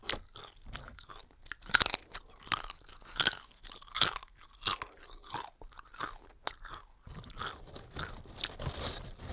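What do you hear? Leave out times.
Close-miked crunching and chewing of thin fried cassava chips.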